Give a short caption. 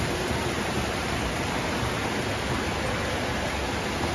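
Water falling over the ledge of an indoor stone fountain's small cascade, a steady even rush of splashing water.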